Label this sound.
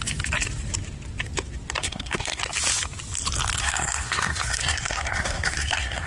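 handling noise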